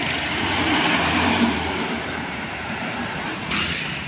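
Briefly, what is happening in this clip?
Road traffic passing close by: trucks, cars and motorcycles going by one after another, each swelling and fading.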